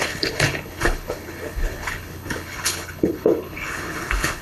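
Handling noise from a fabric-and-plastic knee guard being pulled onto a leg: light rustling and scattered soft clicks and taps, with one sharper knock about three and a half seconds in.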